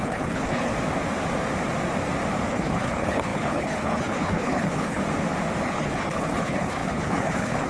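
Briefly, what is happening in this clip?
Fast mountain river rushing steadily over rocks and rapids.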